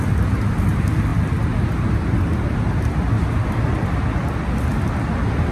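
Steady low outdoor rumble of background noise, with a few faint light ticks.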